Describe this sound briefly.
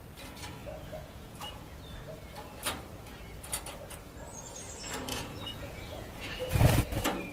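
Eurasian bullfinches fluttering and landing on a cage's wire mesh: a few short, sudden flaps and knocks over a faint background, with faint soft bird calls in between.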